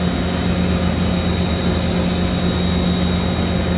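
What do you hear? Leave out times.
Okuma Multus B400II multitasking lathe running under power while its milling head swivels on the B axis: a steady machine hum with a thin high whine.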